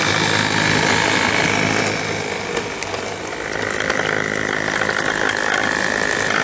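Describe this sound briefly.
HO scale model diesel locomotives running on the layout, including the Auscision B class.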